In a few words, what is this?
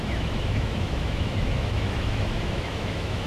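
wild turkey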